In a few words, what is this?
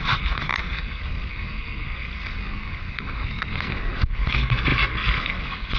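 jet ski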